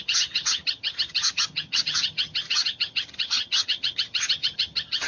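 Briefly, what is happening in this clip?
Sooty-headed bulbuls chirping rapidly and continuously.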